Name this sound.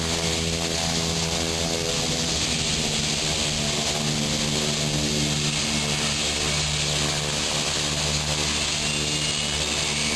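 aircraft engine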